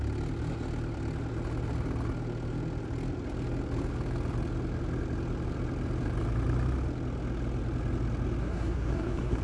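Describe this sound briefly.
Diesel tractor engines running hard under load as a loaded sand trolley is pulled through deep sand.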